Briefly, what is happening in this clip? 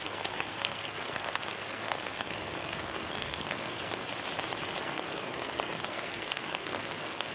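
Steady hiss of rain falling, mixed with rough surf washing onto the shore.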